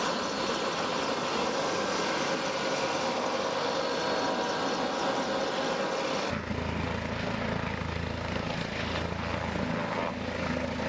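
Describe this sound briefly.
Air ambulance helicopter's turbine engine and rotor running steadily on the ground.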